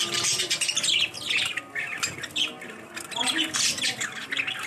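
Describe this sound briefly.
A flock of budgerigars chattering as they feed: a continuous, busy mix of short chirps, warbling and sharp squawks from many birds at once.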